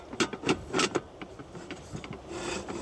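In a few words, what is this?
object handling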